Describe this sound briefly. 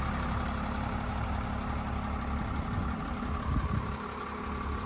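Cummins diesel engine of a 2001 Freightliner FL70 box truck running steadily at idle.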